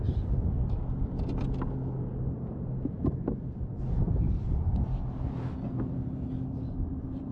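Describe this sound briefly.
A hooked catfish croaking now and then as it is handled, a sound likened to laughing, over steady wind on the microphone and a low, steady engine hum.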